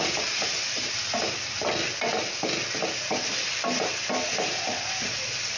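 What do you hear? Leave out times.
Chopped tomatoes and onion masala sizzling in oil in a pan while a spatula stirs them.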